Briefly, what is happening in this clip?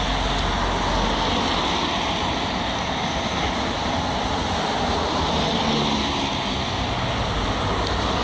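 Steady roar of street traffic and a tracked demolition excavator working.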